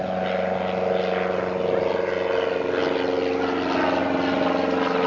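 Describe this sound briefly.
Single-engine high-wing light aircraft flying low overhead, its engine and propeller drone steady and loud, sliding slowly down in pitch as it passes.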